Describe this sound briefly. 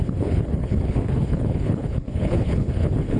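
Wind buffeting the microphone over a steady rumble of mountain-bike tyres rolling on a gravel dirt track, with frequent small rattles and knocks from the bike going over the rough surface.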